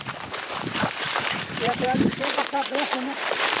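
Footsteps through dry grass and brush, dry stems crunching and rustling underfoot in an irregular patter, with a faint voice in the background near the middle.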